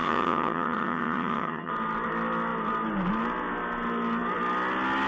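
Honda Fireblade sportbike's inline-four engine running hard at high revs under way, with wind rush over the bike. About three seconds in, the engine note dips sharply and comes straight back up.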